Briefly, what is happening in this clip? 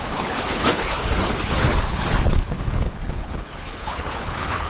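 Storm noise of strong wind and heavy rain.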